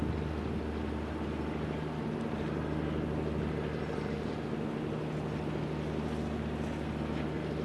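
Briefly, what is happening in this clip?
Ship's diesel engine running steadily, a low droning hum with a throb that swells and fades slightly.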